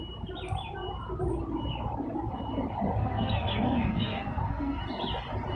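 Garden ambience: small birds chirping in short, repeated high calls, several a second at times, over a steady low background rumble.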